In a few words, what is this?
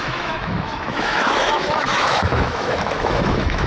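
ice skates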